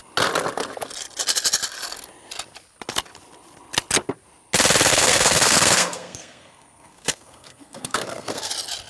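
Full-auto .22 LR fire from a CMMG AR upper through a KGM Swarm titanium suppressor: a rapid burst lasting about a second, midway. Scattered single sharp cracks come before and after it.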